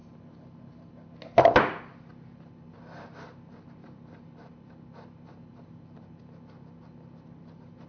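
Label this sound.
baking pan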